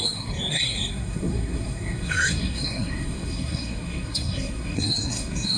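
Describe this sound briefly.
Babblers calling in a group: many short, sharp chirps and squeaky calls in quick, uneven succession.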